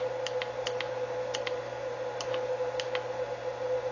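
Buttons on a Huanyang VFD's keypad clicking as they are pressed over and over to step through parameter numbers, a run of quick clicks that often come in pairs. A steady electrical hum runs underneath.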